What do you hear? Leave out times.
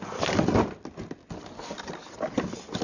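Gift packaging being handled and unpacked: irregular knocks, clicks and rustling.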